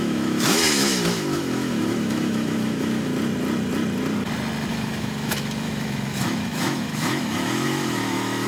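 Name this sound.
motorcycle engine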